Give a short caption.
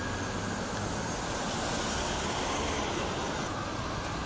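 Steady road traffic noise: the hum of passing cars and three-wheelers.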